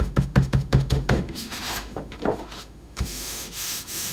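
A hand rubbing over a paper page to wipe up excess fabric glue that has seeped through a fabric hinge strip. A quick run of short scrubbing strokes in the first second and a half, then a steady rub with a white wipe from about three seconds in.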